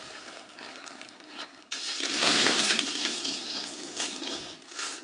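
Tent fabric rustling and crinkling as it is pulled and spread across the ground, louder for a couple of seconds starting about one and a half seconds in.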